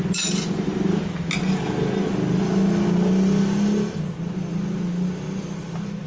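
A motor engine running steadily, wavering slightly in pitch and easing off near the end. Two sharp metallic clicks, about half a second and a second in, come from aluminium pipe being handled against a metal bending jig.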